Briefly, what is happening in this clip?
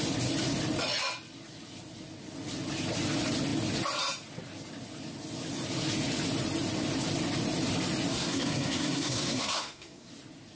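Kitchen tap running water onto dishes in the sink as bowls are rinsed by hand, with a few clinks of crockery.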